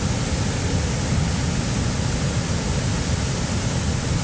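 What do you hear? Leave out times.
Floodwater pouring over a concrete dam's spillway and crashing into the pool below: a loud, steady, deep rushing noise that does not change.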